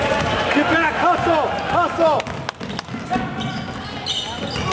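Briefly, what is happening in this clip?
Basketball game sounds in a reverberant gym: voices of spectators and players calling out over a basketball being dribbled on the hardwood court.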